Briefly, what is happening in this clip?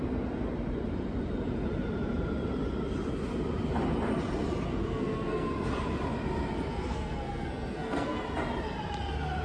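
New York City Subway R211 train pulling into the station and slowing: a steady low rumble with an electric whine that falls in pitch as the train slows, and a few sharp wheel clacks over the rails.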